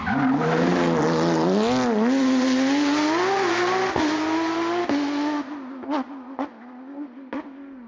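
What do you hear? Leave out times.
Rally cars driven flat out one after another, engines revving hard with the pitch rising and falling through gear changes and lifts.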